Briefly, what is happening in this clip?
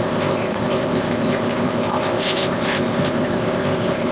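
Aquarium filter pump running steadily: a constant motor hum under continuous splashing and trickling water.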